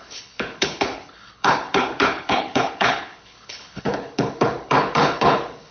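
Mallet blows knocking the finger-jointed pine boards of a wooden beehive box together, in three runs of quick sharp strikes about four a second.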